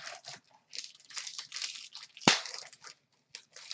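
Plastic wrapper of a hockey card pack crinkling and tearing as it is ripped open by hand, an irregular crackle with one sharp snap about two and a half seconds in.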